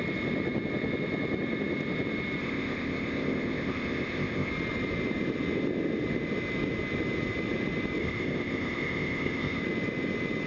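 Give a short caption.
Onboard sound of a model Rafale jet in flight: a steady high whine from its engine over loud rushing airflow.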